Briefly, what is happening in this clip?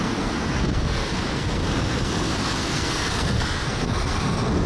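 Whitewater rapids of a river at high water, about 2,500 cfs, rushing loud and steady around a kayak, with wind buffeting the microphone and the kayak paddle's strokes splashing in the current.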